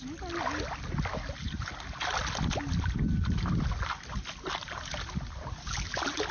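Muddy water sloshing and splashing as a person wades waist-deep and feels around underwater for fish by hand, with wind rumbling on the microphone, strongest in the middle.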